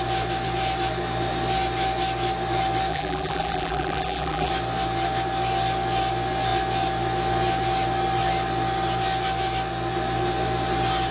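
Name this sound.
belt grinder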